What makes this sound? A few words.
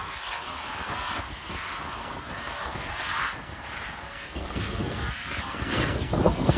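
jet engine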